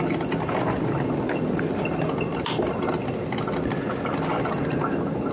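Black+Decker CM2046S drip coffee maker brewing: faint trickling and dripping of hot water onto the coffee grounds, with a few light clicks.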